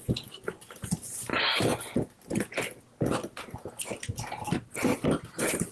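Hands pressing and patting Play-Doh modelling clay flat on a plastic tabletop: scattered soft taps, clicks and sticky squishes, with small plastic toy parts being handled. A short hiss about two seconds in is the loudest sound.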